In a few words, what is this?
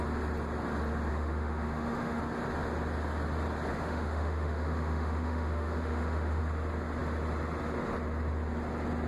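vehicle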